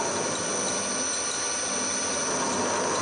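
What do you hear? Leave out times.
Hafco HM 54GV milling machine cutting aluminium with an end mill as the table traverses, a steady high motor whine over the rough noise of the cut.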